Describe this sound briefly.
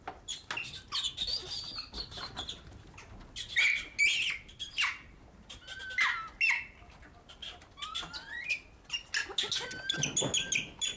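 A huddled troop of Japanese macaques giving short, high squeaks and chirping calls, some sliding up or down in pitch, among scattered clicks.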